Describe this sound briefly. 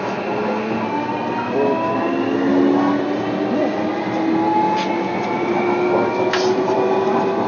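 Interior running sound of a JR Kyushu 305 series electric multiple unit: the VVVF inverter and permanent-magnet synchronous traction motors give a whine of several tones that climbs slowly in pitch as the train accelerates, over a steady running rumble.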